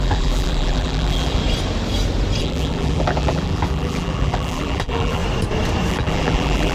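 Steady street-market background din with traffic, broken by a handful of sharp knocks as a butcher's knife cuts goat meat against a wooden tree-stump chopping block.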